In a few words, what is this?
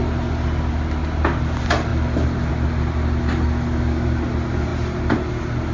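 machine hum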